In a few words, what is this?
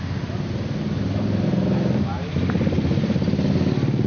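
motorcycle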